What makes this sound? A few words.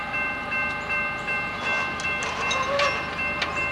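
freight train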